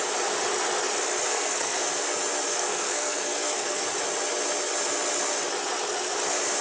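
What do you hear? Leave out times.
A power tool running steadily without a break as it cuts through a wooden skateboard deck.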